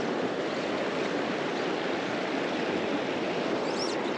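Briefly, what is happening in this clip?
A shallow mountain river rushing steadily over rocks in a fast riffle.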